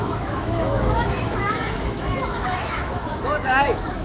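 Many young children chattering and calling out at once, their high voices overlapping, with one child's louder high-pitched call near the end.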